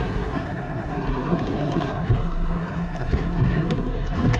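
Steady wind and boat noise on the microphone, broken by a few sharp knocks while a just-landed fish is unhooked and handled by hand; the loudest knock comes about two seconds in.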